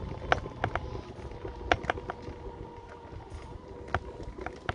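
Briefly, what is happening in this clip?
Mobility scooter's electric motor whining steadily as it drives along, over a low rumble.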